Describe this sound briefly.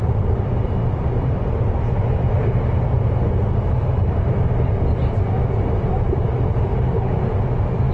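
Running sound of a JR Hokkaido 733 series electric train heard from inside its motor car, MoHa 733-1002. Wheels on rail and traction equipment keep up a steady low rumble as the train runs at an even pace.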